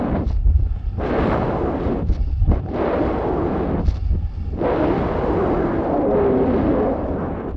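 Wind rushing over the microphone of a camera carried under a weather balloon: loud, rumbling gusts that surge and briefly drop away every second or two.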